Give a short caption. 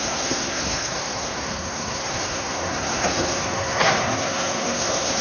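Caterpillar 320D hydraulic excavator's diesel engine running steadily under load as it digs, with a constant hiss and a few sharp knocks spread through.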